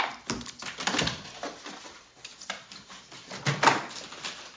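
Irregular knocks and thumps as a capuchin monkey snatches a bowl of scrambled eggs from the counter and bounds away, the bowl and its feet knocking on hard surfaces; a loud cluster of knocks comes near the end.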